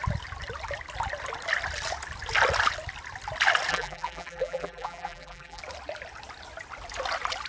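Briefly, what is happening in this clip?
Hands splashing and swishing in shallow stream water while rinsing greens and prawns, in irregular bursts over the steady trickle of the stream.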